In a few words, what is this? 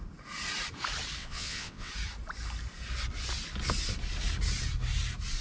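fishing pole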